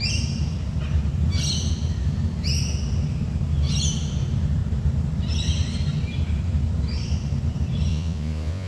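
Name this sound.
bird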